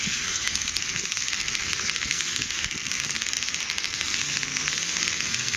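Many vintage motocross motorcycles running and being blipped together at the start line, a dense crackling din with short engine notes rising and falling underneath.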